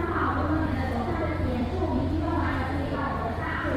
Taipei EXPO Park, Taiwan - soundwalk
Walking through the bazaar
Taipei City, Taiwan, April 2014